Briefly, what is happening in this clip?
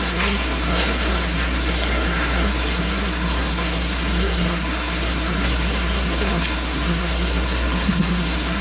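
Steady electrical mains hum with many overtones.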